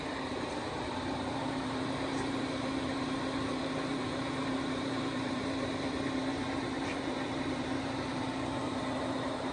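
Steady machinery hum with one constant low tone under an even wash of noise.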